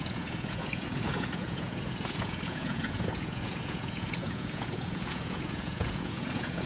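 Water lapping and sloshing against a small boat's hull, over a steady low rumble.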